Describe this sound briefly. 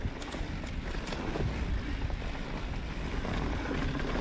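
Mountain bike riding over a dirt and rock trail: tyres running on the ground with steady rumble and frequent rattles and knocks from the bike over rough terrain.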